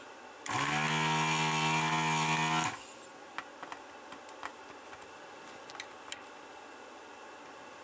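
Vacuum pump of an electric desoldering gun running for about two seconds, spinning up as it starts and then cutting off, as it sucks molten solder from a circuit-board joint. Faint clicks and taps follow, and the pump starts again right at the end.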